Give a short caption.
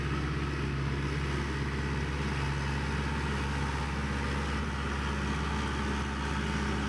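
Tractor engine running steadily at a constant speed.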